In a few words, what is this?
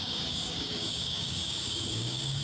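cicada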